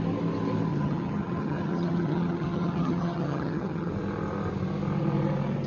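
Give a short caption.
A steady low mechanical hum made of several held tones, which shift in pitch a couple of times.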